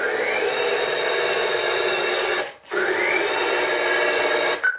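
JJRC R1 Defenders infrared-controlled toy robot running: two buzzing whirrs of about two and a half seconds each, each opening with a short rising whine, the second cut off sharply near the end.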